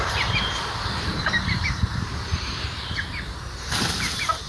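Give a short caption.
Young hens (pullets) giving soft, short clucks and peeps: a scattered run of brief falling calls, faint throughout.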